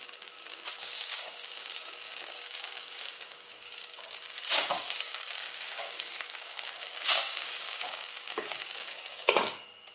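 Oat patties sizzling faintly and steadily in a dry non-stick frying pan with no oil, while a silicone spatula turns them, with a few short clatters of the spatula against the pan. A glass lid is set on the pan near the end.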